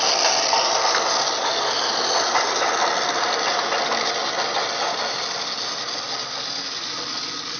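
Battery-powered toy train's small motor and gears whirring steadily as it runs along plastic track, slowly fading. Near the end comes a quick run of sharp clicks, then the sound cuts off suddenly.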